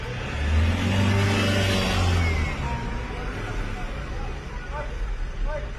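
A motor vehicle's engine passing close by, heard from inside a car: it swells about half a second in, peaks around two seconds and fades away.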